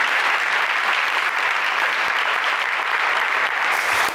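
Audience applauding, a dense steady wash of clapping.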